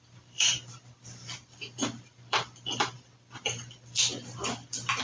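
Close-up chewing of a bite of soft frosted cookie: irregular wet mouth clicks and smacks, a dozen or so. A faint steady low hum sits underneath.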